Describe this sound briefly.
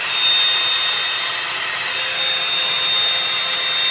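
Bed Head Blow Out Freak hot-air volume drying brush switched on.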